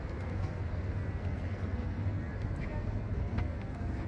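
Busy city street ambience: a steady low rumble of road traffic under the chatter of passing pedestrians, with some wind on the microphone.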